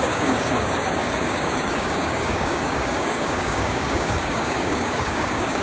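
Waterfall and creek water rushing: a steady, even roar of falling and tumbling water.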